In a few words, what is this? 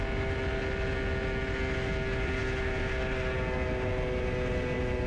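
scooter engine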